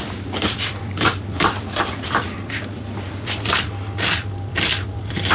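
Kitchen knife dicing an onion on a wooden cutting board: a series of sharp chopping taps at uneven spacing, pausing for about a second midway, over a faint steady low hum.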